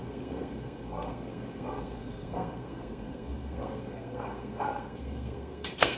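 A metal tape measure set down on a desk: two sharp clacks about five and a half seconds in. Faint short whines and handling sounds come and go before it.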